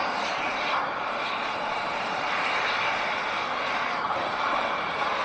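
Gas camping stove burner running with a steady, even hissing rush.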